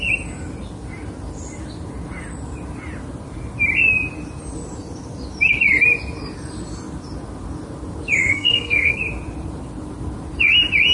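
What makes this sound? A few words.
bird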